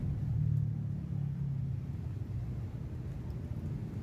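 A steady low rumble, strongest in the first second or two and easing a little after.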